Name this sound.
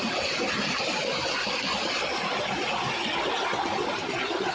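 stream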